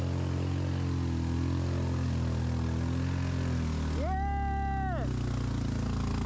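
Off-road vehicle engine running steadily, its pitch shifting a little midway. About four seconds in, a person shouts once: the shout rises, holds for about a second and falls away.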